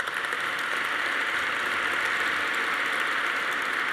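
Audience applause: a steady, dense clapping that starts sharply and holds at an even level.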